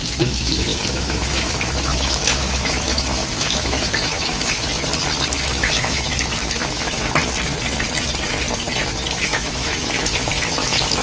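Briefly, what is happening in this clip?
Fish simmering in vinegar broth in a pot, a steady bubbling hiss with scattered small pops.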